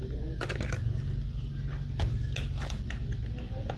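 Fingers working at a makeup palette's case to get it open: a few sharp plastic clicks and small scrapes, some in quick pairs, with no steady rhythm.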